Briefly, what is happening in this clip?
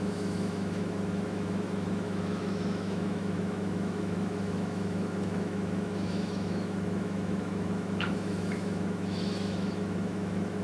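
Steady low electrical or fan hum.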